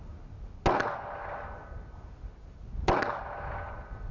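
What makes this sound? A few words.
pistol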